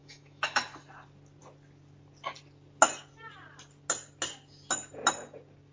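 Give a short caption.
Metal forks clinking and scraping on ceramic plates in a run of sharp clicks, some with a short ring, mixed with noodles being slurped.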